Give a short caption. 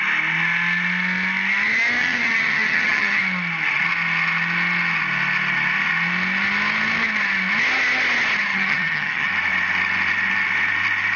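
Formula Sheane race car's Rover 1800cc four-cylinder engine at racing speed, heard from the car itself. The pitch climbs through the revs and drops sharply at each gear change, several times over.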